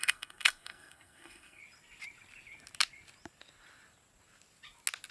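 Several sharp crisp snaps and clicks from a green banana leaf stalk being cut and notched by hand. The loudest come about half a second in, just before a second in and at three seconds.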